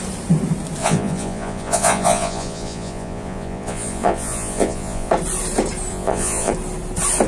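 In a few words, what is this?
oil extractor pump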